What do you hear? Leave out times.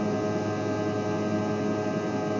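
Jet airliner cabin noise in flight during the climb: the engines and rushing air make a steady, loud drone with several steady whining tones that do not change.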